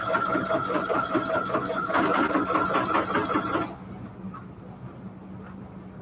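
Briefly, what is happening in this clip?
Janome Jubilant sewing machine stitching bias tape onto a quilted mat at a steady fast pace.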